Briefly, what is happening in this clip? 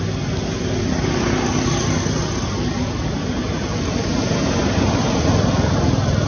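Steady low rumble of motor vehicle traffic, with a constant hiss above it.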